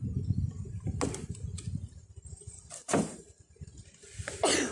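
Wooden beehive frames being worked loose in the hive box: three sharp wooden knocks about a second and a half apart, the second and third the loudest.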